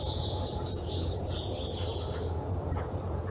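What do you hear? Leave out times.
Summer evening insect chorus, a steady high trilling of crickets.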